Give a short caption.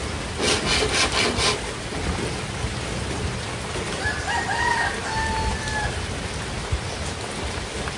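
A hand saw cutting through a bamboo pole in bouts of quick back-and-forth strokes, with pauses between the bouts.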